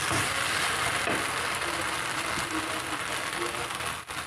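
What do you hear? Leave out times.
Paella rice sizzling in a nonstick wok as its stock cooks down, stirred and scraped around the pan with a spatula.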